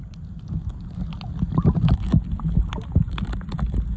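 Muffled sound through a camera held underwater while snorkelling: a steady low rumble of water with scattered gurgles and knocks, busier from about one and a half seconds in.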